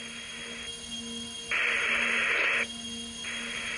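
Radio static: a hiss cut off above and below, like phone audio, over a steady low hum. It steps between quieter and louder levels with sharp edges, including a loud burst of hiss lasting about a second, just under two seconds in.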